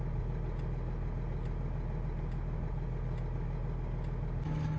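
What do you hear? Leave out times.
Case IH Magnum 7230 tractor engine running steadily, heard from inside the cab.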